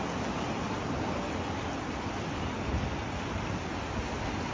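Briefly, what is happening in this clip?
City traffic on wet streets in light rain: a steady hiss of tyres on wet road.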